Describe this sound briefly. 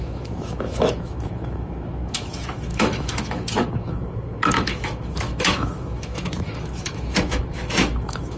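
Hard-drive tray and two hard drives being handled and slid into a PC case's metal drive cage: a string of irregular plastic and metal clicks and knocks.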